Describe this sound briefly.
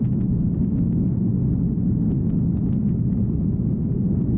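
Steady, loud cabin rumble of an airliner climbing out just after takeoff: jet engines at climb power mixed with airflow noise.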